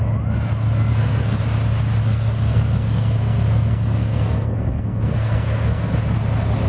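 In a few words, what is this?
boat engine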